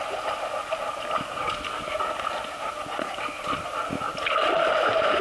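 A dog's paws sloshing and splashing through shallow pool water as it walks, growing louder about four and a half seconds in.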